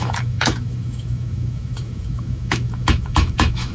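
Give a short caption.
Scattered light clicks and taps of stamping supplies being handled: a clear stamp picked off its sheet and a Distress Oxide ink pad's lid taken off. A faint steady low hum runs underneath.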